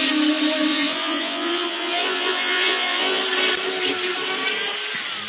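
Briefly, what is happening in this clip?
Handheld angle grinder with a sanding disc running steadily against pine.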